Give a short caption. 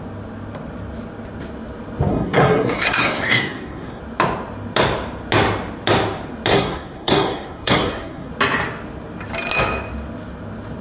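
Hammer blows on hot steel at a blacksmith's anvil, each a sharp strike that rings briefly. A run of separate blows comes first.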